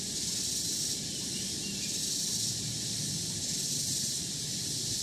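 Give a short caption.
Rain-forest insect chorus.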